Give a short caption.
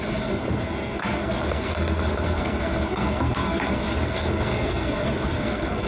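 Metal spoon stirring thick, wet batter in a stainless-steel bowl, with irregular clinks and scrapes of the spoon against the bowl.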